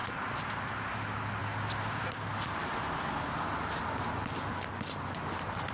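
A basketball bouncing on a hard outdoor court: a scattered handful of sharp single thuds, the loudest two about four and a half and five seconds in, over a steady background hum.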